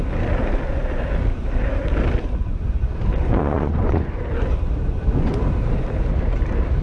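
Wind buffeting an action camera's microphone during a mountain-bike ride: a loud, unsteady low rumble.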